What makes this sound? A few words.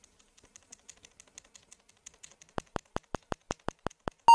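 computer keyboard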